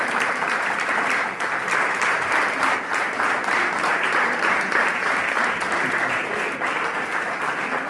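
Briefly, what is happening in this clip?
Audience applauding.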